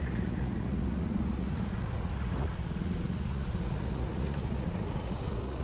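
Steady low rumble of road traffic, picked up from a bicycle by a chest-mounted GoPro's microphone.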